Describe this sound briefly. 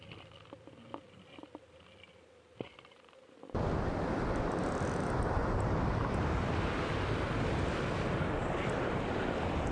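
Surf washing and breaking against granite jetty rocks.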